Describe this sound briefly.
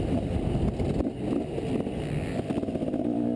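Motocross bike engine, heard close from an onboard camera, revving hard and falling back again and again as the rider accelerates, shifts and brakes around a dirt track.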